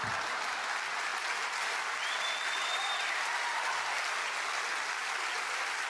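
Live stand-up comedy audience applauding steadily, in response to a punchline.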